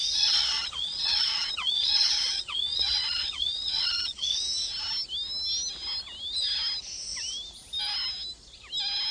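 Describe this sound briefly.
Chinese hwamei nestlings begging at the nest.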